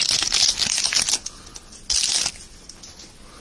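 Foil trading-card pack wrapper being torn open and crinkled by hand. It crackles for about the first second, then comes a second short burst about two seconds in, and softer rustling after that.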